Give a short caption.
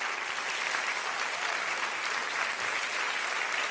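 Large seated audience applauding, a dense, steady clapping that has just swelled up.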